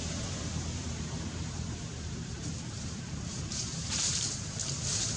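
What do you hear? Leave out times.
A boat's engine running steadily.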